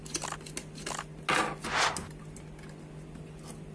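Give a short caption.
Scattered clicks, taps and knocks from handling electrical wiring, wall switch plates and a screwdriver on a desk.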